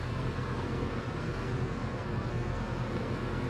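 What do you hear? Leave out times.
Steady low machinery drone, with a few short clanks and rattles of scrap metal being handled in a plastic tub.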